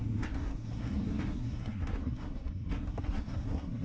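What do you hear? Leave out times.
Motorcycle riding at road speed: heavy wind buffeting on the microphone over the engine's running note.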